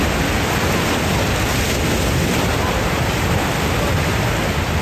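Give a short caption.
Ocean surf breaking and washing up a sandy beach: a steady, even rushing.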